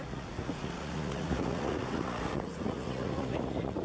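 A motor engine running steadily through the first half, then fading, with wind rumbling on the microphone.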